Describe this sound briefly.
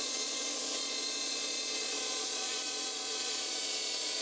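Small brushed motor running flat out with a damaged winding: a steady whine over a hissing crackle of heavy brush arcing, with sparks at both the winding end and the commutator end.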